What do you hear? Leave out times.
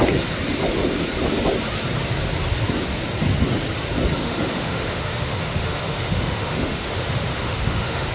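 Wind buffeting the microphone in irregular gusts over the steady wash of breaking surf.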